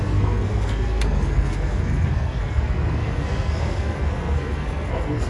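Steady low rumble of street traffic, with indistinct voices over it.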